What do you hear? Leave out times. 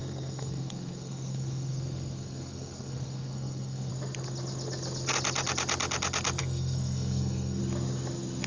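Outdoor summer ambience: a steady high-pitched insect drone under the low, wavering wing hum of a ruby-throated hummingbird hovering at a nectar feeder.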